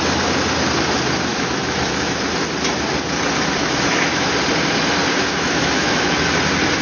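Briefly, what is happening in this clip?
Truck and minibus engines running as the vehicles drive through a flooded street, over a steady hiss of rain and water sprayed up by their tyres.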